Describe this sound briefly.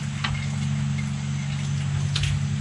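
A white utensil scooping cooked apples out of an electric pressure cooker pot and knocking against the metal pot and cone sieve: several light clinks and taps.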